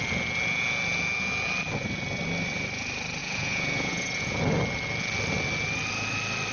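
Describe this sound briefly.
Electric saw with a reciprocating blade cutting through a wooden sledgehammer handle right at the head, running as a steady high whine.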